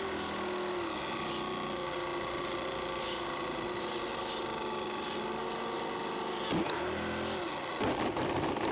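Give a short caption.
The electric motor and propeller of a HobbyZone Super Cub RC plane whining, heard from the plane itself.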